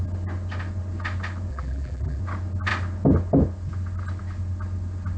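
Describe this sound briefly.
Ceramic nativity figurines being set down on a cloth-covered table.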